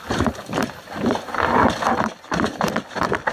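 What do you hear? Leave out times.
Mountain bike descending a rocky trail.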